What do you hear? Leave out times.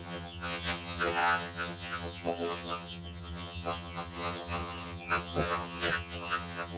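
Chickens clucking, with many quick clicking taps of a rooster's beak pecking feed from a metal tray.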